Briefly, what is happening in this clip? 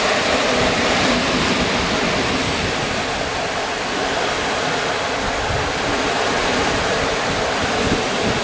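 EP07 electric locomotive and its train of passenger carriages passing through the station.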